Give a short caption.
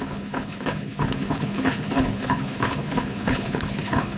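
Cast-metal meat grinder crushing brittle pieces and pushing the crumbs out through its die plate: a dense, unbroken crackling and crunching over a low steady hum.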